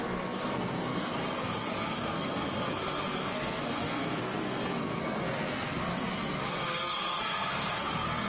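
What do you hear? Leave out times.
Several racing go-kart engines running together as the karts lap an indoor dirt oval, the sound filling the arena building.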